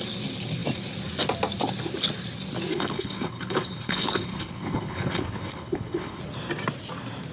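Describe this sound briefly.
Hand tools knocking and scraping on fresh concrete steps in scattered strikes.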